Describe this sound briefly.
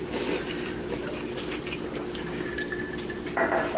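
Tableware clinking during a meal.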